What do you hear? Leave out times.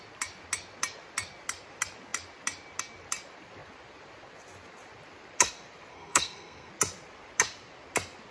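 Hammer driving a tent stake.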